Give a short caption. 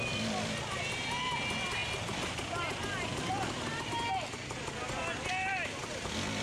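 Enduro dirt bike engines revving and falling back as riders climb a rocky section, mixed with spectators' overlapping voices and shouts.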